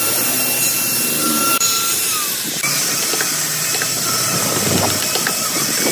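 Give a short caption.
Power tools working hardwood: an angle grinder with a sanding disc rubbing across the wood.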